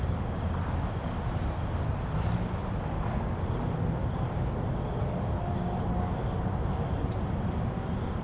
Bolton Hill, Baltimore, MD, USA - Park at night
Recorded using onboard zoom H4n microphones. Some crickets and traffic sounds.
23 October, 21:15